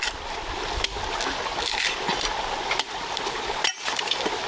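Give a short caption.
A large knife chopping into a young green coconut, with irregular sharp chops and clicks. A rocky stream runs steadily underneath.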